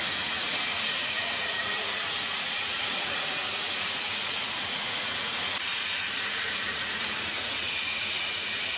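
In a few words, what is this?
hydraulic baler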